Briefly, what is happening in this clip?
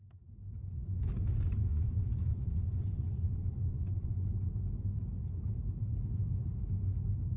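Steady low rumble of a car driving, heard inside the cabin: engine and tyre noise on the road.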